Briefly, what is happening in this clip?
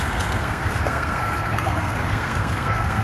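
Steady outdoor ambience with a low rumble and a soft trickling hiss of shallow running water.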